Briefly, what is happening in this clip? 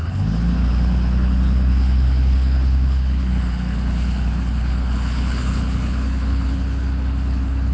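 The 5.9 L Cummins inline-six turbodiesel of a 2005 Dodge Ram, on a custom single-injection tune, heard from inside the cab. It runs at low speed.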